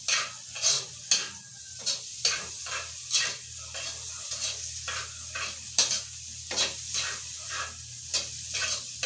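Cubes of pork fat sizzling as they render in a wok, with a metal spatula scraping and stirring the pan in repeated strokes, about two a second.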